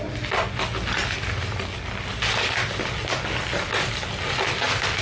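Scissors cutting into a parcel wrapped in plastic and brown packing tape: a series of sharp snips and crinkling plastic, with a longer rustle near the middle.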